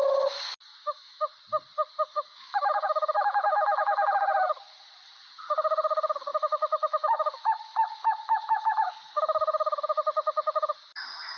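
A steady tone cuts off just under half a second in. A barred owl then calls: a quickening run of six short hoots, followed by several long, quavering, trilled hoots with a few separate notes between them.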